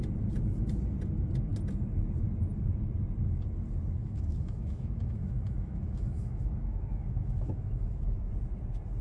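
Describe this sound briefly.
Steady low rumble of a car driving on a town road, engine and tyre noise.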